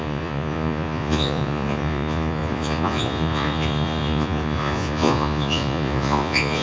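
Tennis ball struck by rackets and bouncing on a hard court during a rally: sharp knocks a second or more apart, the loudest about five seconds in. Short shoe squeaks come in between, over a steady background hum.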